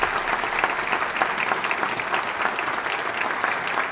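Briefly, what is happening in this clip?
Audience applauding, a dense and steady clapping that holds at an even level throughout.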